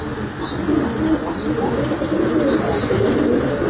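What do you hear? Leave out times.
Iraqi-cross-Budapest hybrid tippler pigeons cooing in their loft.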